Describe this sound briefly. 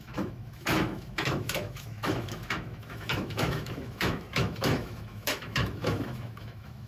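Irregular metal clicks, knocks and clunks as a gas boiler's old gas valve and its fittings are worked loose and handled, over a low steady hum.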